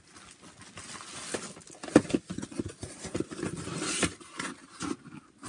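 Handling noise of cardboard Funko Pop boxes being picked up and moved about: irregular light knocks, taps and rustles, sparse at first and busier from about one and a half seconds in.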